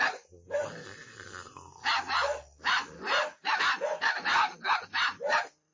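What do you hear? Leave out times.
Puppies barking in repeated bursts with short pauses between, with some growling.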